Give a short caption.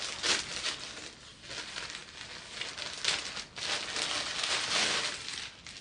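Clear plastic zip bag of clothes crinkling and rustling in the hands, on and off, as it is opened and the clothes are taken out.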